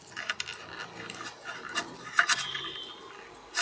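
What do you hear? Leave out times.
Rolled newspaper tubes rustling, crinkling and scraping as they are woven by hand into a petal, with scattered sharp clicks.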